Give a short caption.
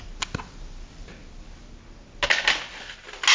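Hard plastic parts of a Dyson V11 cordless vacuum clicking and clacking as it is handled at the wand joint: a couple of faint clicks.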